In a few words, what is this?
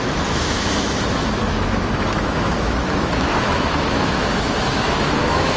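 vehicle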